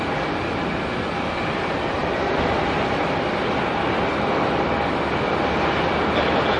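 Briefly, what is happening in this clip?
Four jet engines of a Boeing 747-400 freighter running with a steady rumble and a faint whine, growing slowly louder as the takeoff gets under way, with wind on the microphone.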